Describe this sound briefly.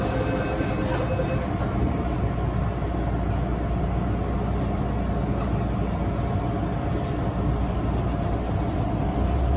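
Interior of an MTR M-Train subway car.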